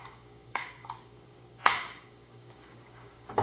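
A few sharp light clicks and taps, about five in four seconds, the first the loudest, from craft tools and materials handled on a tabletop.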